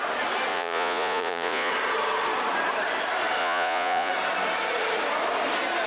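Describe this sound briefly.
Indistinct chatter of many overlapping voices at a steady level, with no single speaker standing out.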